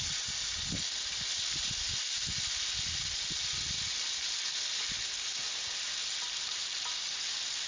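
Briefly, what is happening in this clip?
Chopped bacon sizzling in a frying pan as it is stirred with a wooden spatula.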